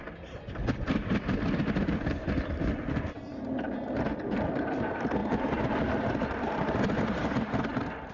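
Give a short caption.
Backyard-built wooden roller coaster train running along its wooden track: a loud, continuous rattle and clatter of wheels on wood, with wind buffeting the on-ride camera's microphone.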